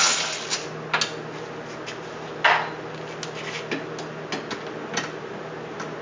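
Milwaukee cordless impact wrench running on a 15 mm suspension bolt and stopping about half a second in, followed by scattered light metallic clicks and clinks, the loudest about two and a half seconds in.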